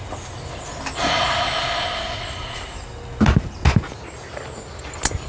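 A drawn-out pitched call, then two sharp knocks about half a second apart and a third about a second and a half later.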